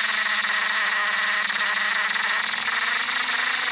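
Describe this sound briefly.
Suzuki GSX-R K5 sport bike's inline-four engine under way, its pitch rising and falling with throttle and gear changes.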